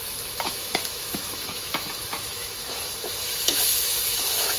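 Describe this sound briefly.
Onion, ginger and garlic frying in oil in a wok: a steady sizzle.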